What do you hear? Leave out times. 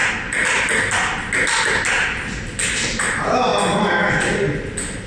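Table tennis rally.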